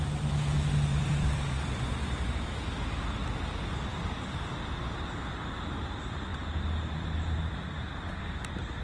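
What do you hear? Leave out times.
Road traffic.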